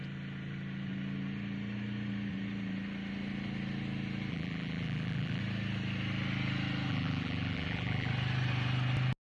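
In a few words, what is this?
engine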